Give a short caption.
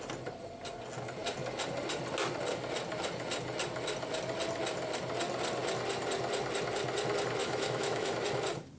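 Singer Heavy Duty household electric sewing machine stitching.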